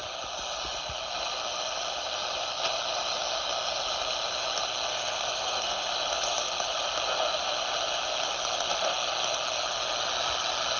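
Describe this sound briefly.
Steady static hiss from a Luiton LT-298 CB radio's speaker with the squelch open, with no station coming through.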